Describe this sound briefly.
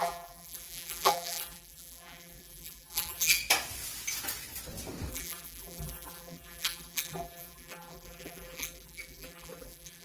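Scattered light clicks, taps and rustles of a handheld target-training pole being handled against the enclosure.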